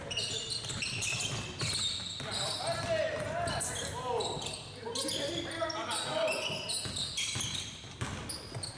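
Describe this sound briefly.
Basketball being dribbled on a hardwood gym floor amid players' voices calling out. Everything rings with the echo of a large gymnasium.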